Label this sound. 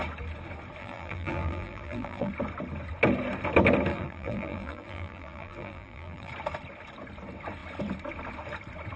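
sailboat hull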